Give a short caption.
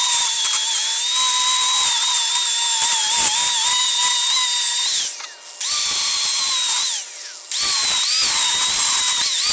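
Angle grinder cutting through the steel shell of a rotary air-conditioning compressor: a high whine whose pitch sags and wavers as the disc bites into the metal. It breaks off briefly a few times.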